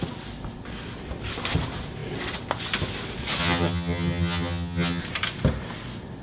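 Scattered light knocks, low thumps and shuffling of a person moving about and lying down on a wooden-slatted bench, with the heaviest thumps a little past the middle.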